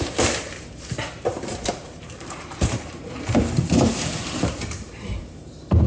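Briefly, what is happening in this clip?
Kitchen items being handled and put away in cabinets: a plastic jar and a cardboard box knocking against shelves and cabinet tops.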